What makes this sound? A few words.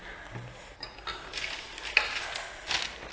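paper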